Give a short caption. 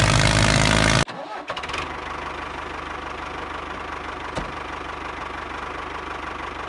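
Tractor engine running, cut together in several pieces.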